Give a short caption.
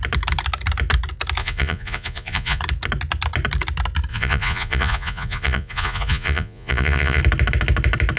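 Typing on an AWS68 mechanical keyboard fitted with lubed JWK "Lagoon" 67g tactile switches and PBT keycaps in its stock plastic case.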